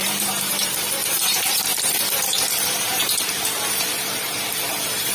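Rice-flour chegodis deep-frying in a kadai of hot oil on low flame: a steady bubbling sizzle with scattered crackles.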